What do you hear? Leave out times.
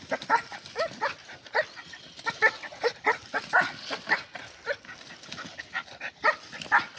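German Shepherd puppies barking in repeated bursts of short, high-pitched yaps.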